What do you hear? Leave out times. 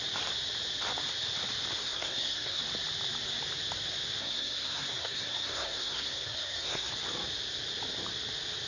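Steady high-pitched drone of an insect chorus, with scattered crackles and rustles of dry leaf litter and a few short faint squeaks.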